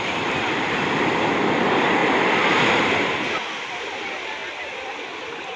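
Small sea waves washing in over the shallows around wading legs. The rushing swells for about three seconds, then drops away suddenly.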